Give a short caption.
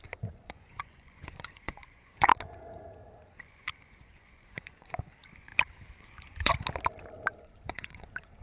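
Muffled water sloshing and gurgling around a GoPro camera held just under the surface.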